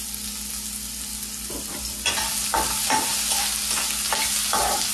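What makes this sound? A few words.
frying onions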